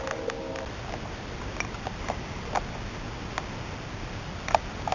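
Handling noise: scattered small clicks and rustles as plastic model horses are moved through grass, over a steady background hiss. A faint held tone fades out within the first second.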